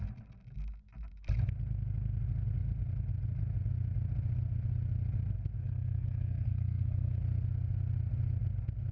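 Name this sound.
model aircraft engine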